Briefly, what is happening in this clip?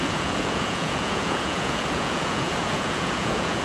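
Mountain stream rushing: a steady, fairly loud wash of water noise that holds unchanged throughout.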